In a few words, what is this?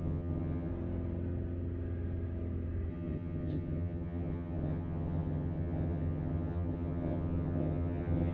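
car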